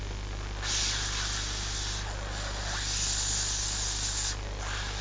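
Steam gun on a dry cleaner's spotting table hissing in gentle bursts, played onto sodium perborate bleach on a stain to melt it into the fabric and release the bleach's oxygen. The hiss starts about a second in, dips briefly, cuts off near the end and starts again.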